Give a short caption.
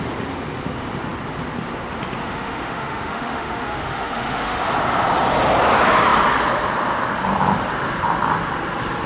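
Tatra KT4 articulated trams running along street track, their motors whining in tones that glide up and down, with road traffic behind.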